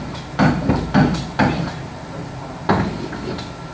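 A few sharp knocks and taps, about five spread over four seconds, each dying away quickly.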